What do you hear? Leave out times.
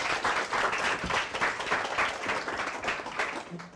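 A small group of people applauding.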